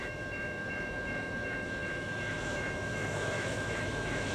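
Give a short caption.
Level-crossing warning bell dinging in a steady, rapid rhythm as a freight train led by two GE C44-9W diesel locomotives approaches.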